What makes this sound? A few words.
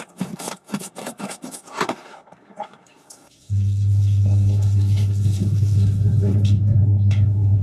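kitchen sink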